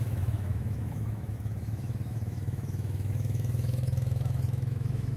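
Motorcycle engine running close by, a steady low drone that gets a little louder in the middle and eases toward the end.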